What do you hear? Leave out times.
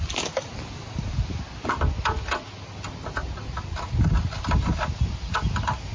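Metal hand tools clicking and clinking, a string of short sharp taps, as a socket or wrench is picked from a tool case and tried on a dirt-packed screw head on a mower engine. A low rumble runs underneath.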